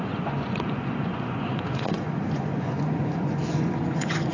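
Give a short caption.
Alaskan malamute chewing a raw rabbit carcass.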